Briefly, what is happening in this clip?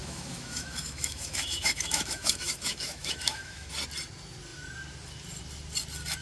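Knife sawing through a catla fish's body and backbone to cut it into round steaks.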